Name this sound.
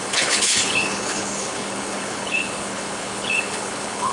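handling noise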